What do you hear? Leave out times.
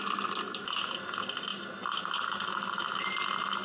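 Liquid trickling and bubbling during coffee-making.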